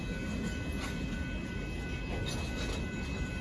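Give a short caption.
Union Pacific intermodal freight train's cars rolling past at a grade crossing.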